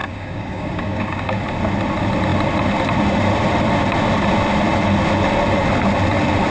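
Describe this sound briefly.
Air rushing over the canopy of an ASK-21 two-seat glider in aerobatic flight.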